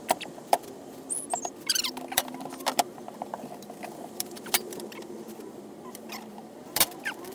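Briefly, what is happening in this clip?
Irregular knocks and clacks of cabinet-door frame pieces being handled and fitted together and bar clamps being set during a glue-up, with a few short squeaks of parts rubbing in between.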